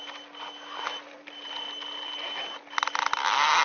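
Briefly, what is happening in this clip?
Electric motors and gears of RC crawler trucks whining steadily as they climb a dirt bank.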